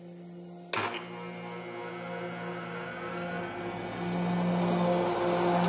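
EGO battery-electric zero-turn mower whirring as it drives closer, growing louder. There is a sharp click about a second in. Near the end the whir's pitch drops and it falls away.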